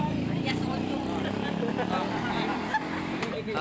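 A motor vehicle's engine running close by, easing off about two to three seconds in, with voices talking over it.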